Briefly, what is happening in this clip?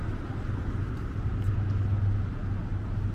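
City street traffic: a steady rumble of road noise.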